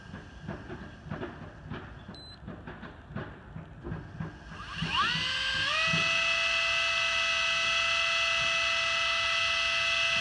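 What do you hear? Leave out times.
Daiwa Seaborg 200J electric reel's motor running.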